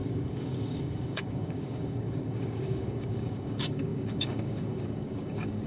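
Metal spoon and fork clinking and scraping against a ceramic plate, with a sharp clink about a second in and two more around three and a half seconds in, over a steady low vehicle hum.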